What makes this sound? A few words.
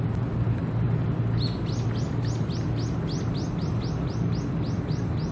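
engine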